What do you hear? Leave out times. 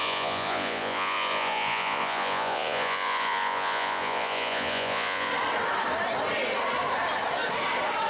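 A basketball dribbled on a hardwood gym floor, its bounces echoing in the large hall, under steady voices of spectators and players.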